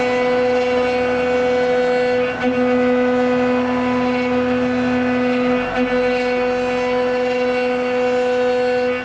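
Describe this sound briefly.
CNC wood-turning machine's router spindle running at a steady high whine while it machines a wooden stair baluster turning on the rotary axis.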